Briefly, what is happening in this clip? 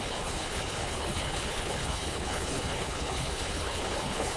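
Steady flight-deck noise of an Airbus A320 in flight on approach: a continuous rush of airflow and air conditioning, heaviest in the low range, with a few faint steady tones under it.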